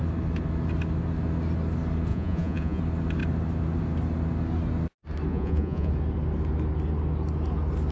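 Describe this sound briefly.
Steady low drone of an Airbus A320-232's IAE V2500 engines heard inside the cabin, with several steady humming tones under a broad rush.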